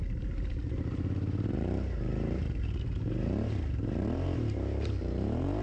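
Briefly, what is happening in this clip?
Suzuki V-Strom 650's V-twin engine under way.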